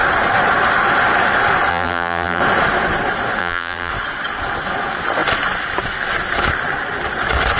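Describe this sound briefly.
Enduro dirt bike's engine running on a rough downhill trail, heard close from the rider's camera, with scattered knocks and rattles from the bike over rocks.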